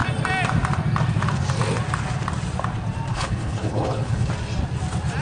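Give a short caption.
Voices of cricketers calling and shouting across an open ground in several short spells, over a steady low rumble.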